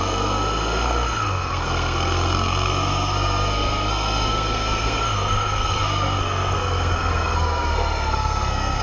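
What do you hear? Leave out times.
BMW R 1200 GS's boxer twin engine running at low speed.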